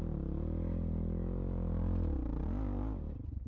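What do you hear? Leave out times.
Dirt bike engine heard close up from the rider's own bike, revving up and down over and over as the throttle is worked climbing over rocks and ledges.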